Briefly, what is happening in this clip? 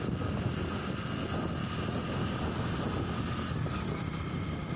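Motorbike engine running at a steady cruising speed, mixed with constant wind and road noise.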